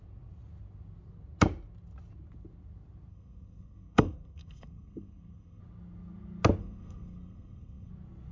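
A double-bit True Temper Vulcan axe head chopping into a wooden stump three times, with sharp chops about two and a half seconds apart.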